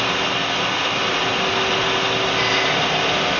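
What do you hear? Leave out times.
Miyano ANX-42SYY CNC turning center running a machining cycle: a steady mechanical whine and hiss of spindle, cutting and coolant.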